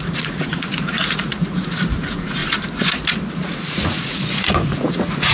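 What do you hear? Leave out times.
Bamboo poles being handled.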